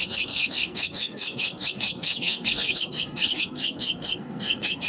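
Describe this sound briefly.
Javan myna chick begging for food.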